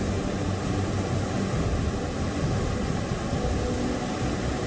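River in flood rushing fast: a steady, even noise of churning floodwater, swollen by heavy rain.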